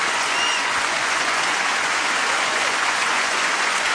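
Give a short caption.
Large audience applauding steadily.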